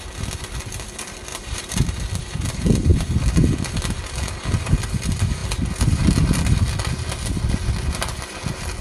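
Stick-welding arc from a 3 mm electrode burning on steel, crackling steadily, then cutting off suddenly about a second before the end.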